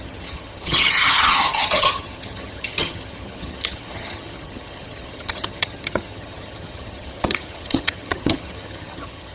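A burst of dry crackling and rustling lasting about a second, starting half a second in, from coconut-husk bedding disturbed as a baby Malayan blood python shifts while swallowing a mouse, followed by scattered faint clicks.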